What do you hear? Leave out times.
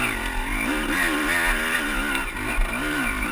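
Honda CR250 two-stroke dirt bike engine working up a steep rocky trail climb, its pitch rising and falling with the throttle, heard from a helmet-mounted camera.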